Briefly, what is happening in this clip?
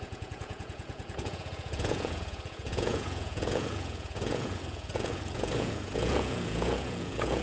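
Yamaha Delight 125 scooter's 125 cc single-cylinder four-stroke engine idling steadily.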